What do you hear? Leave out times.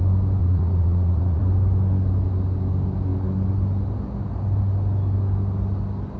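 A steady low mechanical hum, like an engine or motor running nearby, with a couple of brief dips in level.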